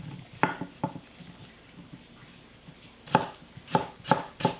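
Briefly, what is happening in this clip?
Kitchen knife chopping on a wooden cutting board: a run of strikes cutting red chilies, a pause.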